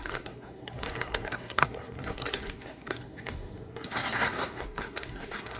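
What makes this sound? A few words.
plastic packaging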